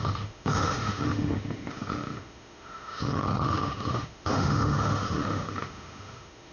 Sound effects > Human sounds and actions
Heavy snoring
An adult (62) snoring heavily with plenty of mucus and a short apnea moment between 0´52" and 1´03". Snores are heavy most of the time but breathing begins to improve from 2´32" until the end.